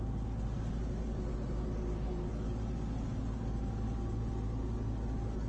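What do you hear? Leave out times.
Tractor engine running at a steady pitch, driving a rear-mounted vertical-shaft rotary stalk shredder through sunflower stalks.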